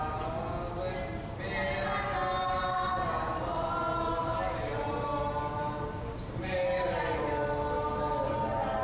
Neustadt-Nord, Cologne, Germany - Neighbours singing
Neighbours singing in the backyard.